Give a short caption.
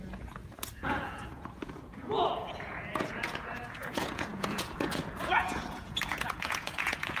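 Tennis balls struck by rackets during doubles rallies: sharp, separate pops.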